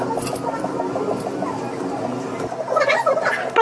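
Hands handling a cleaned aluminium CPU heatsink and its plastic retention frame: faint rubbing and light ticking, then a brief loud squeak just before the end.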